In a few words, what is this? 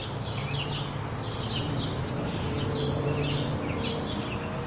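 dog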